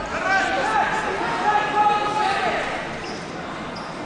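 Wrestling shoes squeaking on the mat as two wrestlers grip-fight on their feet, with voices shouting in a large hall. The sound eases off over the last second or so.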